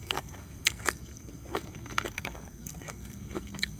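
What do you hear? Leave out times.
Close-up eating: irregular crunching clicks and chewing, over a steady low rumble of wind on the microphone.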